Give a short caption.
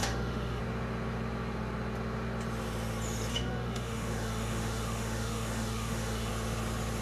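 Skid steer loader's engine running at a steady speed while it works the hydraulics of a boom mower attachment. A few short clicks sound now and then.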